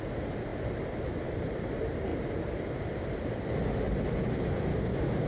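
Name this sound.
waterfall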